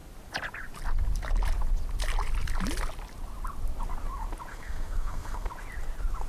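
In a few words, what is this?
water splashing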